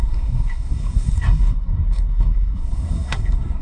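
Low, steady cabin rumble of the 2022 Mitsubishi Xpander CVT rolling slowly, with the turn-signal relay ticking about every three-quarters of a second.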